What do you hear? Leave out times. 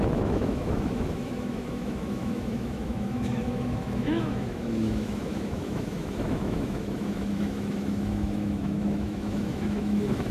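Small motorboat running at speed over choppy river water: a steady engine drone, with wind buffeting the microphone and water splashing against the hull.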